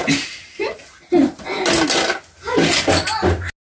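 Short snatches of speech over some handling clatter of toys being gathered up, which cut off abruptly to silence near the end.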